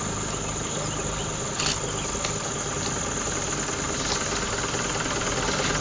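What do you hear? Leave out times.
A vehicle engine idling steadily.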